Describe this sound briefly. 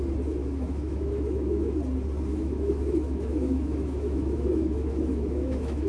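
Racing pigeons cooing in a loft, many overlapping coos that run on steadily, with a steady low hum underneath.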